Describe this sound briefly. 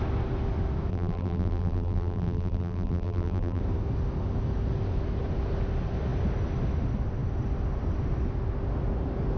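Car driving on city streets.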